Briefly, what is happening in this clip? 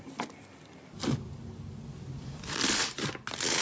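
Slime being pressed, poked and squished by hand, giving runs of sharp crackling pops and clicks as air pockets in it burst. It comes in several short segments that cut off and change abruptly.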